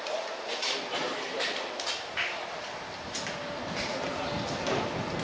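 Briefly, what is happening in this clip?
Distant voices of football players talking and calling out across the pitch.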